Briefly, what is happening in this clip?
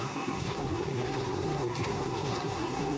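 Gas wok burner running with a steady low rush, with a few light clinks of metal on metal over it.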